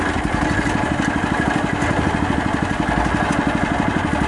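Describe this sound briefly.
A small wooden outrigger fishing boat's engine running steadily with a fast, even pulse.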